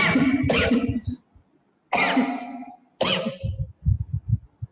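A person coughing: four loud coughs, two close together at the start and two more a second or so apart, followed near the end by a few soft, low thumps.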